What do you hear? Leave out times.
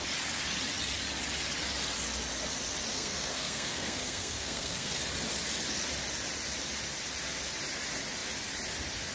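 Car-wash pressure washer's foam lance spraying snow foam onto a car body: a steady hiss of spray.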